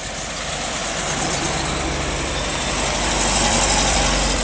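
Classic car engines running at low speed, growing louder as an MGB roadster's four-cylinder engine passes close by about four seconds in.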